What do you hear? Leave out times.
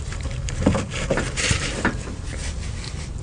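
Scattered light clicks, scrapes and rustles as a gloved hand works a PTO shaft yoke onto a tractor's splined PTO stub, lining up the splines, over a low steady hum.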